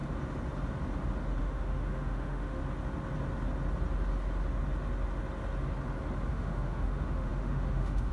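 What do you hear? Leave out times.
Steady low rumble of road and engine noise inside a moving car's cabin, with a faint steady hum running through it.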